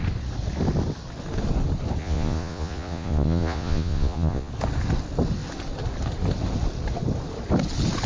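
Mountain bike descending muddy singletrack at speed: steady wind rumble on the action camera's microphone, with frequent knocks and rattles as the bike goes over bumps.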